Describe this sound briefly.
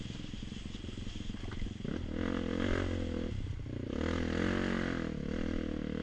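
Dirt bike engine on the move, its pitch rising and falling over and over as the throttle is opened and closed, with brief drops where the rider shuts off between bursts.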